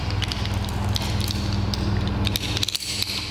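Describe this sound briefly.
Scattered metallic clicks and clinks of carabiners and rope-access devices being handled and clipped, over a steady low hum.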